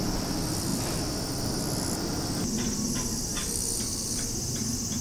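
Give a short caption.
Summer insects shrilling in a steady high-pitched chorus with a slight pulse, over a low background hum.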